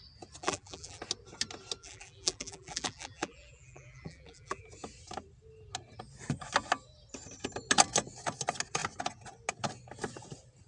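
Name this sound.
plastic parts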